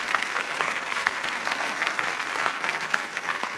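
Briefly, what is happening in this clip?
Audience applauding.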